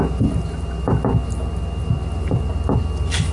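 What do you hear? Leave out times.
Metal fork tapping and clicking against a glass food container while tossing cooked spaghetti, a series of light, irregular clicks.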